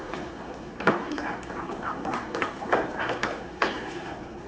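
Spoon stirring thick royal icing in a ceramic bowl, clinking and scraping against the bowl in irregular strokes, a few a second.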